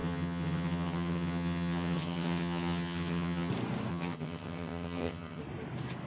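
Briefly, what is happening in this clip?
Small motorcycle engine running steadily at idle while its stator, wired as full wave, is checked for charging output.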